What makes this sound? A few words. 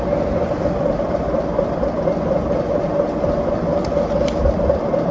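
machine hum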